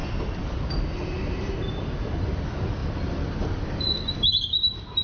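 Busy railway station concourse ambience heard from a moving escalator: a steady low rumble, with a brief thin, high-pitched squeal about four seconds in.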